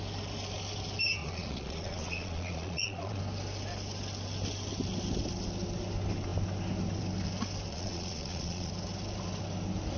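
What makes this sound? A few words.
boat engine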